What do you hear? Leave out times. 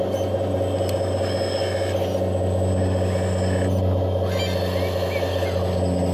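Hydraulic pump of a 1/14-scale RC tracked skid-steer loader, the LESU Aoue-LT5, running with a steady whine.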